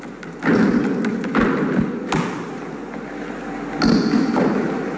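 Several thumps and knocks, the first about half a second in and another about four seconds in, over a steady rushing noise.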